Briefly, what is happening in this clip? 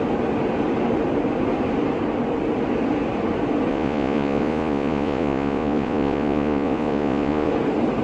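New York City Subway R188 car running between stations, heard from inside the car.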